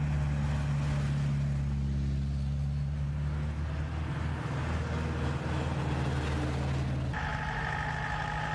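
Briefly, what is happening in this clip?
Old car engines running.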